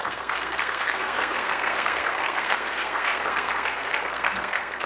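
Audience applauding: a burst of many hands clapping that builds quickly, holds, and tapers off near the end.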